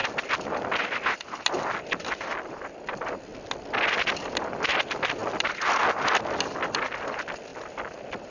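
Mountain bike ridden fast down a dirt singletrack: wind rushing over the microphone, with the tyres on dirt and frequent irregular rattles and knocks of the bike over roots and bumps.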